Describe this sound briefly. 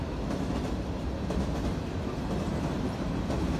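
Freight train cars rolling past at a road crossing: a steady rumble of steel wheels with clickety-clack over the rail joints.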